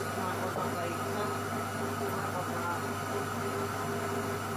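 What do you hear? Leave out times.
Electric food processor running steadily with its blade mixing Madeira cake batter, with a few light clinks over it.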